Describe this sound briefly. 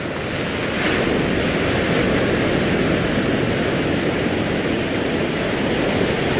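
Ocean surf breaking on a rocky shore.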